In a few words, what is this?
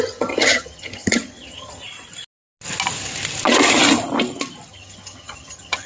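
spatula and wok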